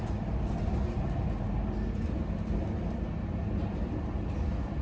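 Scania K230UB city bus driving along, its engine and road noise heard steadily from inside the passenger cabin.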